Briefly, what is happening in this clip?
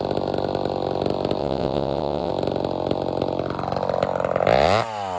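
Gas chainsaw cutting through a fallen tree trunk.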